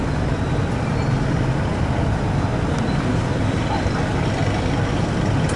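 Steady engine drone and road noise of a bus travelling on the highway, heard from inside the bus.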